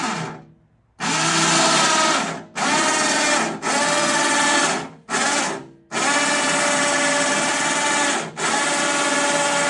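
Electric winch motor on a hitch-mounted lift carrier hoisting a Batec front-drive handcycle attachment. It runs in short bursts, stopping and starting about seven times, with the longest runs near the end.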